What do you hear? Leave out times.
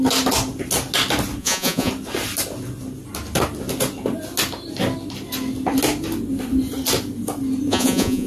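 Scattered irregular clicks and light knocks, as of small objects being handled, over a steady low hum.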